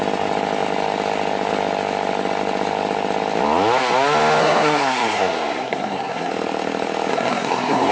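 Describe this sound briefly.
McCulloch Mac 110 two-stroke chainsaw engine running loud with no bar or chain fitted.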